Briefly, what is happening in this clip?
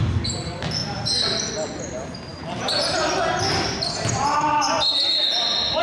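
A basketball bouncing on a hardwood gym floor amid repeated short, high squeaks of sneakers on the court during play, with shouting players mixed in. The sound echoes in a large gymnasium.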